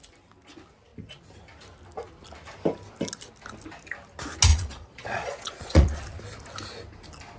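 Eating sounds: chewing, lip smacks and fingers pulling apart chicken, a run of short wet clicks. Two heavier thumps land a little past the middle and again about a second later.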